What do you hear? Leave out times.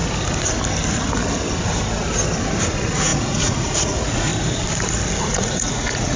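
A cat chewing and tearing at a whole raw salmon: faint, irregular wet clicks and crunches.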